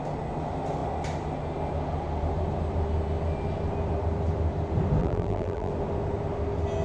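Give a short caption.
Cabin running noise of a Kawasaki-CRRC Qingdao Sifang CT251 metro train under way: a steady rumble of wheels on track with a constant hum throughout.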